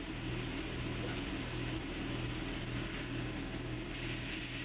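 Filet mignon searing in a hot skillet, sizzling steadily with a hiss that grows a little louder near the end, over a low steady hum.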